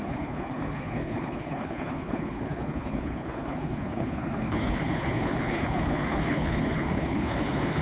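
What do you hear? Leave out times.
Inland cargo barge's engine, a steady low hum that grows gradually louder as the vessel approaches, with wind noise on the microphone.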